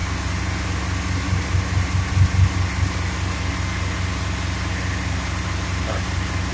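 Dodge 318 V8 in a 1969 Dodge A100 van idling steadily as it warms up after a cold start.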